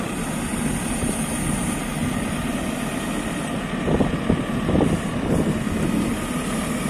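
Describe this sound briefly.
JCB 4CX backhoe loader's diesel engine running steadily while the operator works the hydraulics.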